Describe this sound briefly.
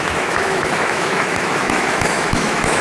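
A large crowd applauding steadily, a sustained ovation of many hands clapping.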